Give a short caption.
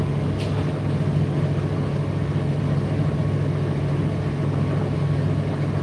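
Indesit IDC8T3 condenser tumble dryer running: a steady hum from the motor and turning drum.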